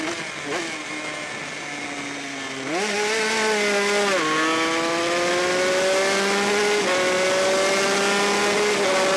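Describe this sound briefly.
Honda RS125 racing motorcycle's 125cc two-stroke single-cylinder engine, heard from on board.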